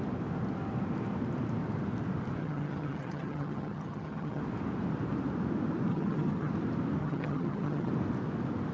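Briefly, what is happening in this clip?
Wind blowing across an exposed hillside and over the phone's microphone.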